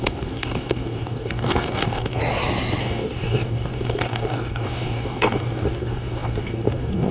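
Plastic tackle boxes being handled, their lids snapping shut with a few sharp clicks and a short rustle of plastic, over a steady low hum.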